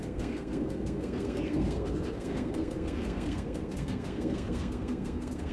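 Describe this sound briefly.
EN57 electric multiple unit running, heard from its driver's cab: a steady low drone of motors and wheels on rail with a fast, even ticking over it.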